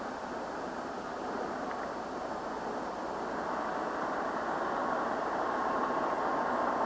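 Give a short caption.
Police patrol car on the move: steady engine and road noise without a break.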